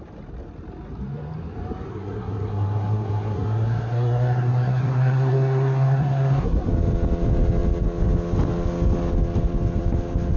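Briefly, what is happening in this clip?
Outboard motor on a small aluminium fishing boat running under way.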